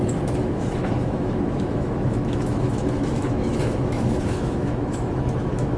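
Steady low drone of a car ferry's engines and machinery heard inside the passenger cabin, with a few faint light ticks over it.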